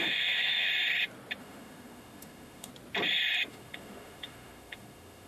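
Mongoose car alarm siren giving off bursts of static-like hiss: one of about a second, then a shorter one about two seconds later, with faint ticks in between. The hiss comes and goes at random, a fault in the alarm that disconnecting the earth wire and the battery has not stopped.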